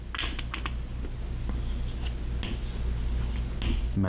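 Chalk on a chalkboard as a word is written: a quick cluster of taps and short scrapes about half a second in, then scattered single ticks, the sharpest just before the end, over a steady low room hum.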